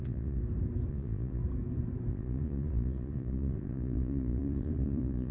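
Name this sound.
machinery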